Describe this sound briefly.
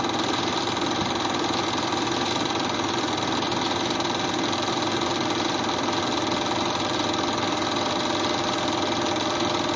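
Film projector running: a steady mechanical whirr and clatter.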